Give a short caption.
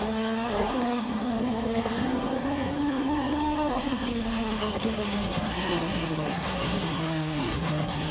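Porsche 911 GT3 R race car's flat-six engine heard from inside the cockpit at racing speed, its pitch climbing through the gears and dropping sharply several times on downshifts.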